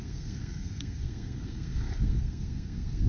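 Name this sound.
wind noise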